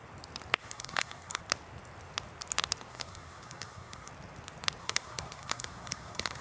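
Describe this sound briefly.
Wood campfire burning, crackling with frequent sharp pops and snaps at irregular intervals over a faint, low, steady rush.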